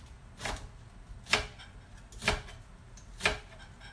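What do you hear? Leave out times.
Kitchen knife slicing carrots on a wooden cutting board.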